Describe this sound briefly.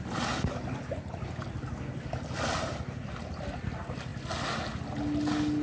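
Bamboo polo fish traps plunged again and again into shallow, weedy pond water.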